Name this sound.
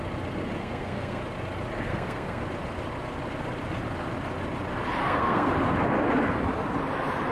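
engine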